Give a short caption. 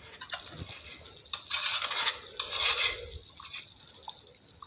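Thick peanut sauce simmering in a pot, its bubbles plopping.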